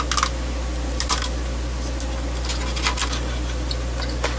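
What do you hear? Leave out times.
Scattered small clicks and taps of plastic and metal as a laptop's internal speaker and its thin cable are pulled out of their routing in the open chassis.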